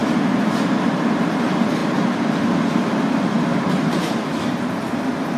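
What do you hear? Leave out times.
Inside a Montreal Metro Azur (MPM-10) rubber-tyred train running through the tunnel.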